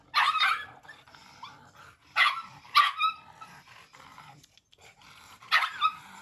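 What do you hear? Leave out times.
Chihuahua yapping in short, high-pitched barks.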